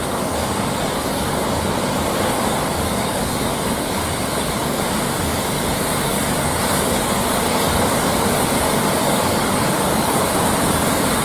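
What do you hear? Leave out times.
Surf breaking on the shore mixed with the steady drone of fishing boats' engines running out on the water.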